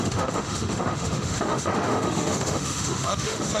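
Wind buffeting the microphone of a camera mounted on a moving motorcycle. The motorcycle's engine and the surrounding road traffic run steadily underneath.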